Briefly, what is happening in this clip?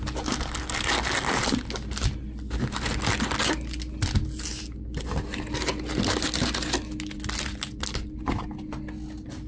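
Foil-wrapped Topps Chrome trading card packs and the cardboard box crinkling and rustling in irregular handfuls as the packs are pulled out of the box and stacked, over a faint steady hum.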